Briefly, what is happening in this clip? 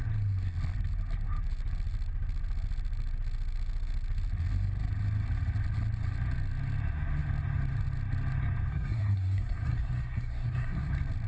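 Off-road vehicle engine running steadily under way along a rough dirt trail; its low drone rises and falls a little with the throttle, with a few brief knocks in the later part.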